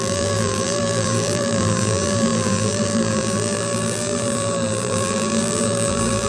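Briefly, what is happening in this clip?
Air-powered orbital sander running against a tanker's painted steel body: a steady high whine that wavers slightly in pitch as it is pressed and moved over the surface, with a gritty rasp of sanding under it.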